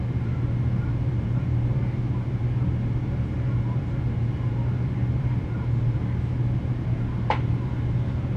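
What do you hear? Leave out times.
Steady low background hum.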